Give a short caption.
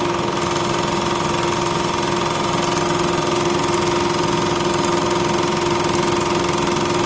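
Steady mechanical whir: a constant hum with several fixed tones over an even hiss, unchanging throughout.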